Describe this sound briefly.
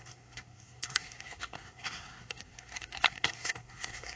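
Paper rustling and crinkling as a small brown kraft-paper coin envelope is opened and handled, with many scattered short clicks and taps.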